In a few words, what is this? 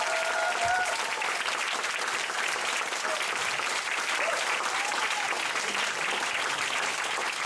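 crowd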